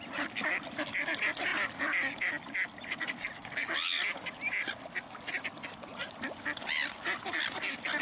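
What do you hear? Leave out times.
A flock of ducks quacking busily and continuously as they crowd in to be fed.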